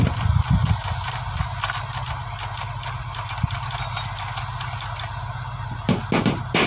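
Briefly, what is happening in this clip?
Irregular sharp taps and knocks from hands working an object on a small tabletop.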